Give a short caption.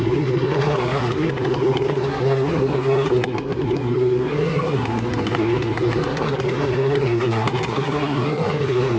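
Toyota Altezza's swapped-in V8 engine held high in the revs while drifting, its pitch repeatedly dipping briefly and climbing back as the throttle is worked.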